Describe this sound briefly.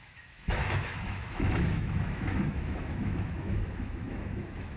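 Heavy thunderstorm rain pouring steadily onto a patio and pool.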